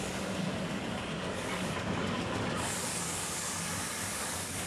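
Vintage narrow-gauge electric locomotive and coaches rolling past slowly on a station track: a steady rumble of wheels on rail, with a spell of hiss about three seconds in.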